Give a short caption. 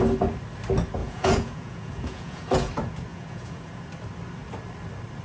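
A wooden board being handled on a mitre saw's metal table and extension: a string of knocks and clunks as it is set down and shifted.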